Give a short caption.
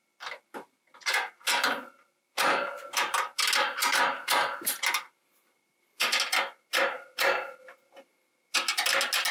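Ratchet wrench clicking in several quick runs, with sharp metal knocks, as the bolts holding an exhaust fan bracket in a greenhouse frame are loosened so the cross braces can be lined up.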